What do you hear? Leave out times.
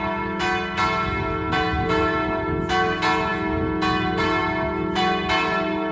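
Swinging church bells of a Slovenian parish church, three bells cast in 1929 in Ljubljana and tuned C♯, E and F♯, ringing.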